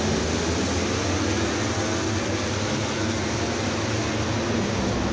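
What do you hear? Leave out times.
A pack of MotoGP racing motorcycles running together on the straight: a loud, continuous blend of many 1000 cc four-cylinder racing engines.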